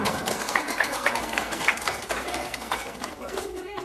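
A small seated audience clapping: a few seconds of scattered applause that thins out near the end.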